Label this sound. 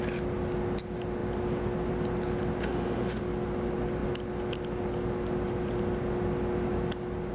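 airsoft pistol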